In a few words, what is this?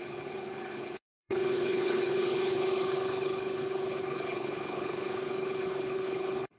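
motor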